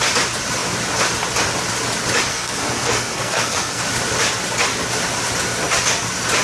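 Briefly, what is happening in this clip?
Automated coded-wire fish-tagging machine running.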